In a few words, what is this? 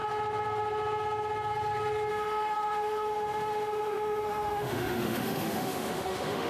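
diesel train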